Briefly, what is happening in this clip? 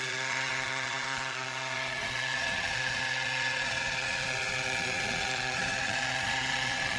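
Century 800-size gas-powered RC helicopter in flight: the steady drone of its gas engine and rotor, with the tone sweeping slowly up and down as it moves about.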